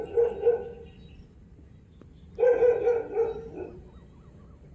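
A dog barking in two short bouts of a few barks each: one at the start and one a little past halfway.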